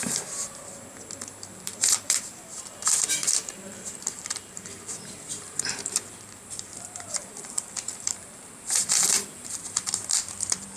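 A 3×3 Rubik's cube being turned by hand, its plastic layers clicking and clacking in short bursts of quick turns with pauses between, as the cross is built on the top layer.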